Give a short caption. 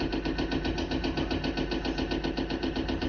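Hydraulic breaker on a JCB backhoe loader hammering at a brick wall, a rapid, even run of blows over the machine's engine.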